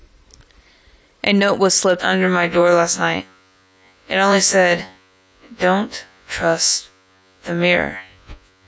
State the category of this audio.
Speech > Solo speech